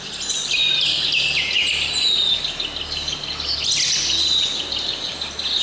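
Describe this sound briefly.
Wild birds singing.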